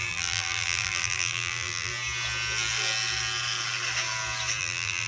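Electric hair clipper buzzing steadily while it cuts hair along the side of the head.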